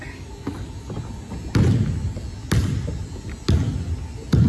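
Basketball bouncing on a hard court: a couple of light taps, then from about one and a half seconds in four heavy bounces roughly a second apart, each leaving a short echo.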